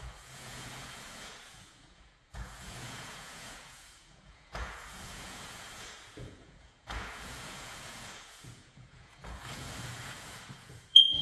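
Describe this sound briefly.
T-bar applicator pad swishing across a hardwood floor through wet polyurethane in long strokes, about six passes with a short pause between them, each starting with a light knock as the pad is set down.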